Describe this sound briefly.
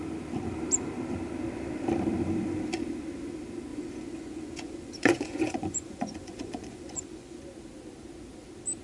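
Small birds at a seed feeder.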